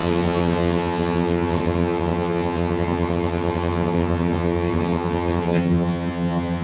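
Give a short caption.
Front-loading washing machine during a wash cycle.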